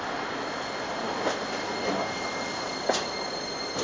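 Iyotetsu 2100-series low-floor city tram pulling in to a stop, running slowly on street track with a thin steady high whine and three sharp wheel clacks on the rails, the loudest about three seconds in.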